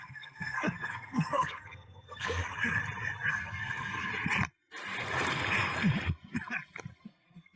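Rushing water and splashing as a rider slides down a natural rock water slide. The sound cuts out for a moment about halfway, comes back, then quietens near the end.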